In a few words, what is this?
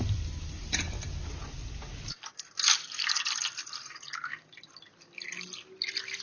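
hand abrading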